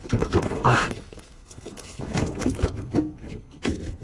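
Rubber heater hose of a Trabant 601 being worked onto its duct by hand: rubbing, scraping and irregular clicks and knocks, with one loud breathy rush about a second in.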